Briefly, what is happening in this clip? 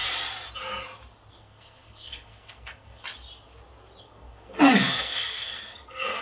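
A lifter's forceful breathing through two heavy back squat reps.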